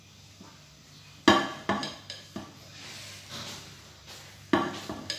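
A spoon knocking a few times against a mixing bowl of cake batter, sharp clicks about a second in, again just after, and near the end, with light scraping between.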